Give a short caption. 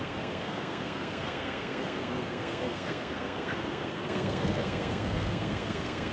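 Ocean surf and wind on the microphone.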